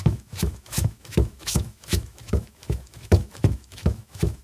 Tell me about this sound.
Footsteps Running On Wooden Floor Fast Pace
Sneakers, Woman, Wooden, Fabric, fast-pace, Foley, Hard-Floor, Trousers, Shoes, fast-speed, Staggering, Man, Wood, Asphalt, High-Heels, Boots, Walk, Clothing, Trainers, Quiet, Running, Hardwood-Floor, Footsteps, Heels, Concrete, Floor, Wooden-Floor, Walking